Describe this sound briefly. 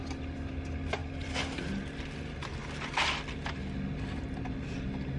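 Clear plastic bag of tortilla chips being handled and set down, with a few sharp crinkles and the chips crackling inside, over a steady low hum.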